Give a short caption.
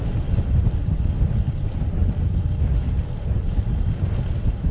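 Wind rushing over the microphone of a fixed-gear bicycle rider moving at speed.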